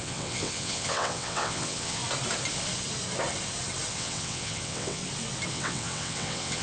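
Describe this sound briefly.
Vegetables sizzling on a flat-top steel griddle as they are stir-fried with metal spatulas: a steady sizzle with scattered sharp clacks and scrapes of the spatulas against the plate.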